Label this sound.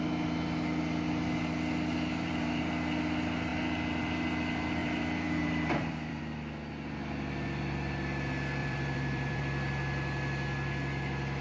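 truck engine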